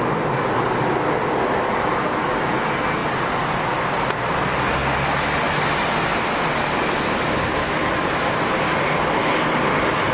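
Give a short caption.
Boeing 787-9 Dreamliner on approach with its landing gear down: a steady jet rumble that slowly grows louder as it closes in.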